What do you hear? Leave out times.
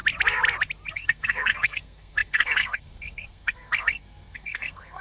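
Caged quails calling over and over.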